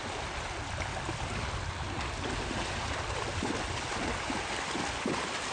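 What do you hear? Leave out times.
Steady rush of lake water lapping and sloshing.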